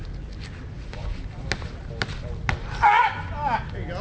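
Hammer throw in progress: four sharp knocks about half a second apart during the thrower's turns, then a loud yell about three seconds in, the loudest sound of the throw.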